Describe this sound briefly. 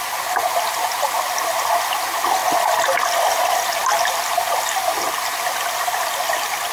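River water rushing over rocks, heard underwater: a steady churning hiss of current and bubbles with scattered pops and gurgles.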